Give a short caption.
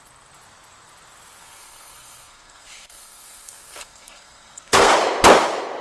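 Three pistol shots from a 9mm Walther PPS.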